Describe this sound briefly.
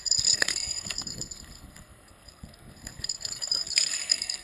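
Water splashing at the edge of riprap rocks while a hooked blue catfish is landed by hand.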